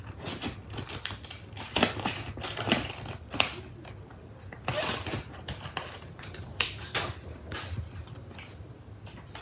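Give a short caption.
Scissors snipping through folded white copy paper: a faint string of short, irregular cuts with a few longer strokes.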